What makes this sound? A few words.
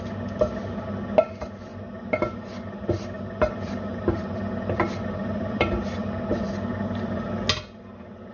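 cooking pot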